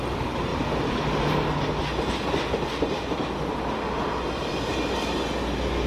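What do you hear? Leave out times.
Caltrain commuter train running past at the platform: a steady, loud rumble of the train and its wheels on the rails.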